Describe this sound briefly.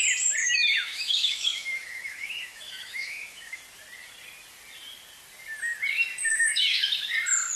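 Several small birds chirping and twittering at once, in bursts of quick high notes separated by short lulls.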